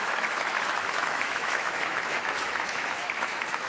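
An audience applauding steadily, a dense patter of many hands clapping.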